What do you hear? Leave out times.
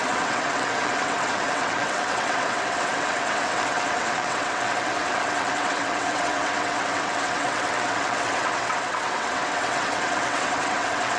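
Cincinnati No. 5 heavy-duty vertical milling machine running under power: its 25 HP main motor and spindle gearing give a steady machine hum with a few constant whining tones, unchanging in level.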